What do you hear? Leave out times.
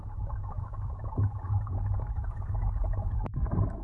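Underwater sound picked up by a camera in lake water.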